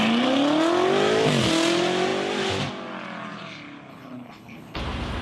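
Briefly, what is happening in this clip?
Performance cars accelerating hard one after another.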